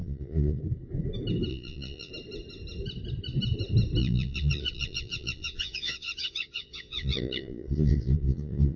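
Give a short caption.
Birds of prey calling: sharp, high calls repeated rapidly in long series.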